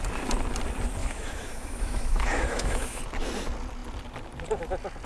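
Mountain bike rolling along a sandy slickrock trail: tyre noise on the ground, with frequent small clicks and rattles from the bike as it goes over the rough surface.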